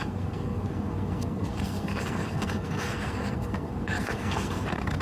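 Paper pages of a picture book being turned and handled: soft rustling and rubbing, with a cluster of louder paper rustles about four to five seconds in.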